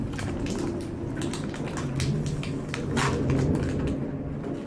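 Stiff plastic toy packaging crinkling and clicking as it is handled and pulled at, with a sharper crack about three seconds in.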